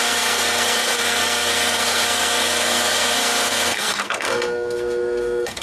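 Homemade plastic shredder running on its half-horsepower electric motor through a worm drive and chain, with a steady whine and hiss. About three and a half seconds in, as a thick plastic bottle goes onto the cutters, the sound drops to a lower, steadier hum, and it cuts off about five and a half seconds in: the shredder lacks the torque to cut the thick bottle.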